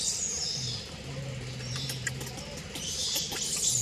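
High-pitched animal squeaks and chirps at the start and again near the end, with a few clicks, over a low steady hum that sets in about a second in, breaks off and returns near the end.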